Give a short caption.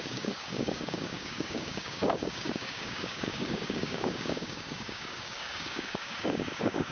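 Small rock waterfall splashing steadily into a pond, with irregular gusts of wind buffeting the microphone.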